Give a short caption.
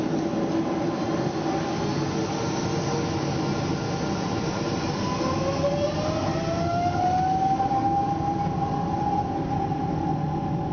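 Boeing 777-200ER turbofan engines heard from inside the cabin: a steady low hum and rumble at low thrust.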